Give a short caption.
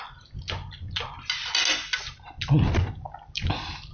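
Close-up wet mouth sounds of a person eating instant noodles: chewing, smacking and slurping in short irregular bursts.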